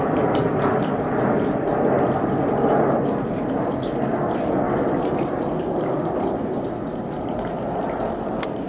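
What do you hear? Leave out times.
Boeing 737 jet engines roaring as the airliner passes overhead.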